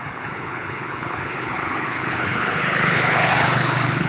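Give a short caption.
A motor vehicle passing by.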